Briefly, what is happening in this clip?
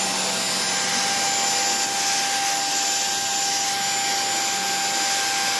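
Cordless stick vacuum running over an area rug. Its motor holds a steady whine.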